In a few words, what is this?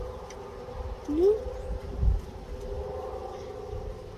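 child voice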